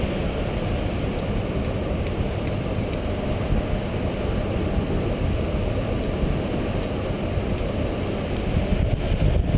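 Wind buffeting the microphone of a camera carried by a paraglider in flight: a steady low rumble that turns gustier near the end.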